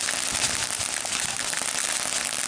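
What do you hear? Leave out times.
Ground fountain firework burning steadily.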